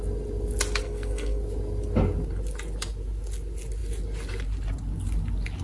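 Kitchen knife cutting through a baked brownie with a crackly top on parchment paper: scattered soft crunches and sharp clicks as the blade presses down and through.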